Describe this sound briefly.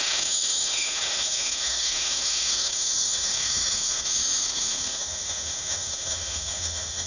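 Fiber laser engraving machine marking metal: a steady high-pitched hiss from the beam ablating the surface, over a low steady hum.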